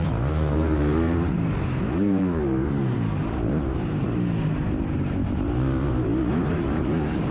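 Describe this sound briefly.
Husqvarna motocross bike's engine at racing revs, its pitch climbing and dropping again and again as the throttle is opened and shut, heard close up from a GoPro on the rider.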